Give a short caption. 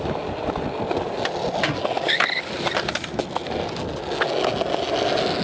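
Skateboard wheels rolling over concrete: a steady rumble close to the microphone, with scattered clicks and knocks throughout.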